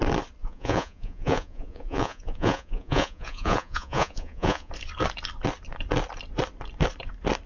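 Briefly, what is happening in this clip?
Biting and chewing hard frozen green powdery ice close to the microphone.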